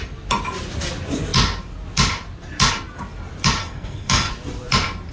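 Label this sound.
blacksmith hammer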